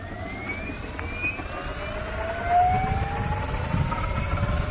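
Electric Roban 800-size Airwolf scale RC helicopter spooling up after arming: the motor and drive whine rises steadily in pitch as the main rotor gathers speed. A low rumble joins about halfway through.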